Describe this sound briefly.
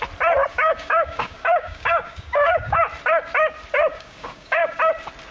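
Beagles giving tongue on a scent trail.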